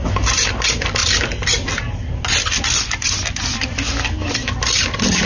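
Irregular rustling and scraping handling noises, several short strokes a second.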